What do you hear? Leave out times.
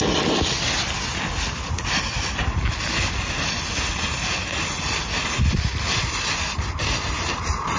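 Small ground strobe fireworks flashing on pavement.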